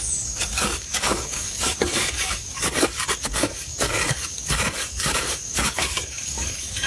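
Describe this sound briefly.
Gloved hand scraping and scooping dry, crumbly soil out of a hole, a quick irregular run of scratches and loose earth pattering down.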